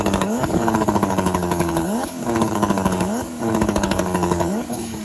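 Turbocharged Toyota 1JZ straight-six in a Toyota Soarer running at raised revs with its anti-lag system on, the exhaust crackling and popping rapidly. The throttle is blipped, with a quick rise in revs about every second and a half, and near the end the revs fall away and it gets quieter.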